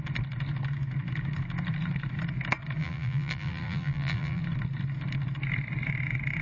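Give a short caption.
Steady rolling rumble of a moving bicycle, picked up by a microphone mounted on the wheel's quick-release skewer, with a couple of sharp knocks.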